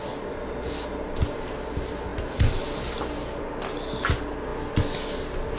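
Tarot cards handled and sorted by hand: soft swishes of cards sliding against one another and light taps as they are set down, the sharpest tap about two and a half seconds in.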